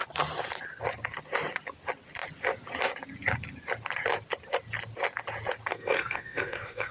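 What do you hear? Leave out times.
Slate pencil being chewed close to the microphone.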